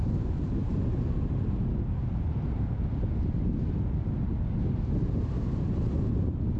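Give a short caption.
Steady low rumble of a car driving, road and wind noise without a break.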